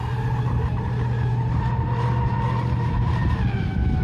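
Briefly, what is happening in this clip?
Fast-electric RC racing catamarans at speed: a high motor whine that wavers and rises and falls in pitch, over the hiss of spray from the hulls.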